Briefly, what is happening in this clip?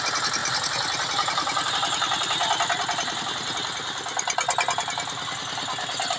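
Single-cylinder diesel engine of a công nông farm cart chugging steadily under load, heard up close from the vehicle.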